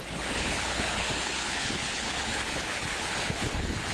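Strong wind buffeting the microphone with a low rumble, over a steady hiss of heavy rain.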